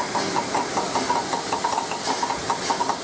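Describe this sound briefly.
LNER A4 class steam locomotive No. 4464 'Bittern' moving slowly tender-first, with steady hissing steam and its engine running, growing louder as it draws near.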